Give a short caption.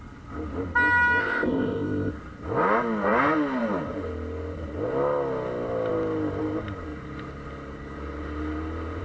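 Motorcycle engine pulling away from a stop and accelerating through the gears, its pitch climbing and dropping at each shift before it settles to a steady cruise.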